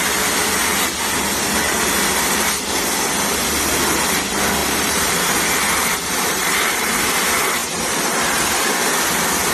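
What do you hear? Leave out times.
Abrasive blasting nozzle firing white corundum (white fused alumina) grit at a steel frame: a loud, steady hiss of the blast jet, with brief small dips now and then.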